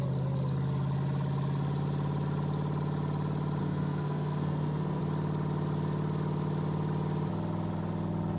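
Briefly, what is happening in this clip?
Tow boat's engine running steadily at speed.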